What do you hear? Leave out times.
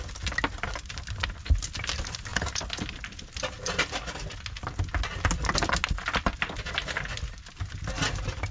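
Stones and loose gravel clattering and crunching on a rocky cave floor: a dense, uneven run of small clicks and knocks that starts suddenly and keeps on throughout.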